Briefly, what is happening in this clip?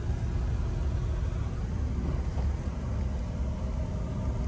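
Jeep Renegade driving over sand dunes.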